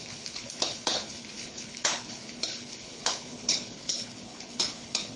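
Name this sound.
stir-frying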